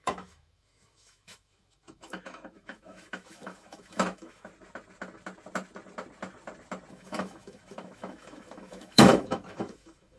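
Hands working on the parts of an old radio-controlled model boat: a run of small clicks and knocks, with one louder knock about nine seconds in.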